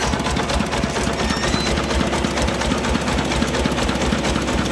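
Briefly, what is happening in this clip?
Diesel engine of the sand-loading machinery running steadily close by, with a fast, even knocking rhythm, while a clamshell grab loads sand into a truck bed.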